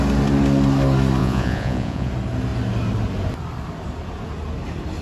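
A motor vehicle engine running, its pitch slowly falling, until it cuts off abruptly about three seconds in; a mixed background din follows.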